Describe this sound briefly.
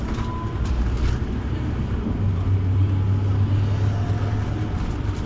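Scania OmniLink city bus driving: a steady low engine drone with thin whines that slowly rise and fall as it speeds up and slows.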